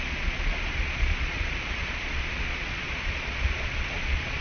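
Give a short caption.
Steady background hiss.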